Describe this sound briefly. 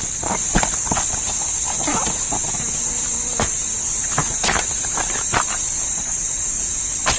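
Insects chirring steadily at a high pitch, with scattered sharp clicks and knocks through it.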